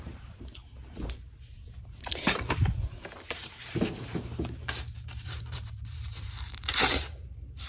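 Paper being torn and handled by hand: irregular rustling and ripping, loudest in a short burst about six and a half seconds in.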